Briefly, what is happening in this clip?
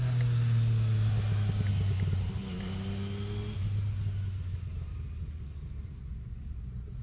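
A motor vehicle passing by.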